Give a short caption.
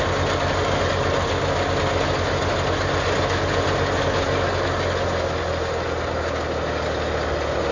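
Tractor diesel engine running steadily under load to power a wheat thresher, mixed with the whir of the thresher's spinning drum and fan.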